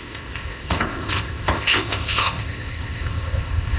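Wooden spoon stirring a thick mix of beans, corn and pasta in a stainless steel pan, with a few short scrapes and knocks against the pan over a low steady hum.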